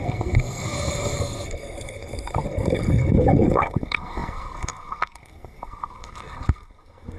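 Water gurgling around an underwater camera housing, loudest about three and a half seconds in as the camera breaks the surface, then quieter lapping of water with two sharp clicks.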